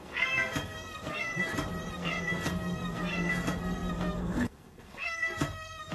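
Domestic cat meowing repeatedly, about one short pitched meow a second, with a brief break about four and a half seconds in: greeting meows for its owners arriving home.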